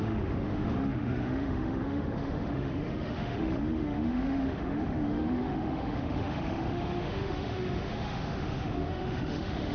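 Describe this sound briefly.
Motocross bike engine running hard on a dirt track, its revs rising and falling again and again as the rider accelerates, shifts and backs off for turns.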